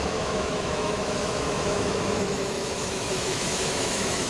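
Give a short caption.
E4 series double-decker Shinkansen pulling in along the platform and slowing.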